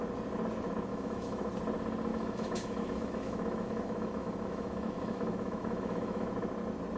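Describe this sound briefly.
Steady mechanical hum of a kitchen range hood's exhaust fan running.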